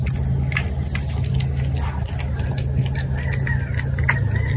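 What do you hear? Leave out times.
A cat eating shredded wet food off a ceramic plate: faint chewing with many small wet clicks and smacks. A low steady hum runs underneath.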